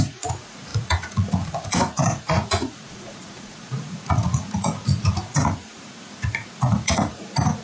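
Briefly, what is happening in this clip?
Computer keyboard being typed on.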